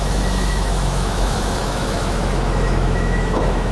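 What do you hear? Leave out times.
Distant city-centre traffic and trams: a steady low rumble.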